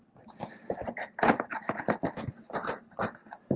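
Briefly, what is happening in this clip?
Utility knife blade slicing through packing tape along the seams of a cardboard box: a run of irregular scratchy scrapes and ticks of blade and cardboard.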